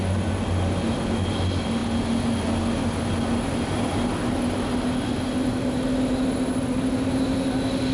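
Diesel engines of airport apron buses running as the buses pull away, a low engine drone rising slowly in pitch, over steady loud machinery noise.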